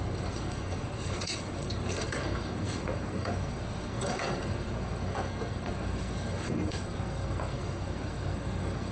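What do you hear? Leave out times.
Irregular small metallic clicks and clinks as hands work at a mini fridge compressor's wiring and fittings, over a steady low hum.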